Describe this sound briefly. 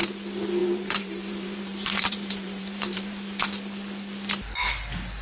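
Ajwain-leaf pakoras in gram-flour batter frying in hot oil in a kadhai.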